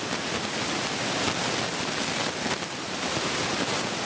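Steady rushing noise of a Boeing 777-300ER's jet engines on the landing roll, an even hiss-like rush with no distinct tones, heard through a poor microphone.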